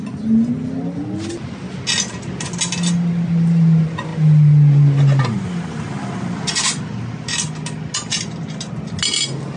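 Scattered light metallic clinks and taps, a few at a time, as the chrome centre of a three-piece wheel and its assembly bolts are handled and seated against the wheel's barrel. A low hum runs underneath, loudest in the middle.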